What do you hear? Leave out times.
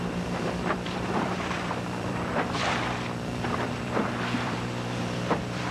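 A motorboat engine running steadily at cruising speed, its even low hum under a continuous rush of wind and water, with irregular short louder swishes.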